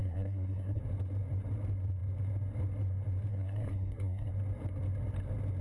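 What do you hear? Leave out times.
Steady low rumble of wind and road vibration picked up by a seat-post-mounted GoPro as the bicycle rolls along a paved path, loud and unchanging with no distinct events.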